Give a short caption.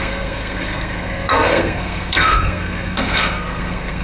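Slotted metal spatula stirring and scraping meat and spices around a thin metal wok over a steady sizzle of frying. Sharp clinks and scrapes of metal on metal come at irregular intervals, about nine in all.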